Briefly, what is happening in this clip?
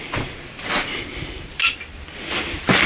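A hand rummaging in a box of brass ceiling-fan blade irons packed in crumpled paper.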